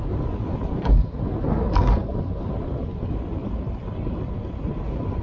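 Steady rumble of wind and road noise from a moving ride, with two sharp thumps a little under a second apart about one to two seconds in.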